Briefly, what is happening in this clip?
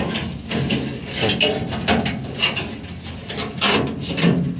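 Hand work on a metal mesh tractor grille: irregular clicking, scraping and rattling of metal being cut, bent and fitted.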